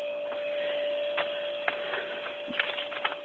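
A faint, steady hum holding one tone, with a few light clicks scattered through it.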